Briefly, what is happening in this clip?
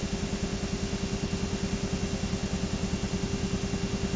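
Steady machine hum with a fast, even flutter, unchanged through the cuts: a film projector running as the silent home movie is played.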